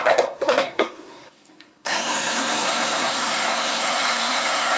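A few short clattering knocks, then about two seconds in an electric hand (stick) blender switches on, its whine rising quickly as the motor spins up, and runs steadily, puréeing a meat-and-vegetable dish smooth.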